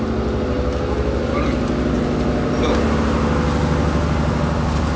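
Steady low drone of the old fishing boat's engine, running with an even, rapid pulse.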